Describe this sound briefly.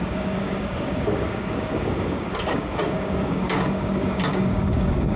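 Diesel engine of a 2007 John Deere 350D LC hydraulic excavator running steadily under hydraulic load as the boom and bucket are worked, with a few sharp clanks.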